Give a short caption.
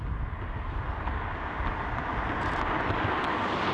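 Road traffic: a steady low rumble.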